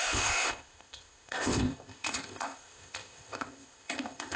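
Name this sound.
cordless drill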